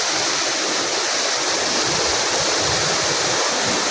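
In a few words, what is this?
wind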